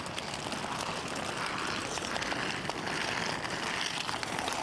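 Steady outdoor traffic and street noise, with faint footsteps on paving stones.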